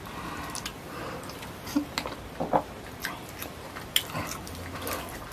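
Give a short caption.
Close-miked wet chewing of fufu and ogbono soup, with several sharp, short mouth smacks and clicks spread through, and the soft squish of fingers pinching off more fufu.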